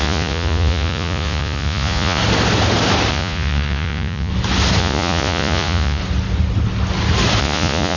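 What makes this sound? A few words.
waves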